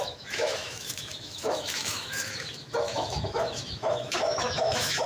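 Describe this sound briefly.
Hen clucking in a quick run of short repeated calls, with chicks peeping high and thin, amid scattered light taps.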